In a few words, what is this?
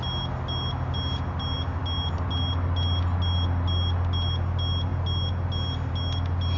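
cable locator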